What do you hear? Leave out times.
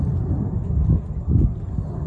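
Steady low outdoor rumble with no clear pitch.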